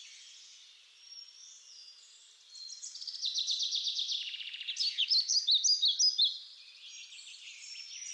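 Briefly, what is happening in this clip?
Small songbirds calling.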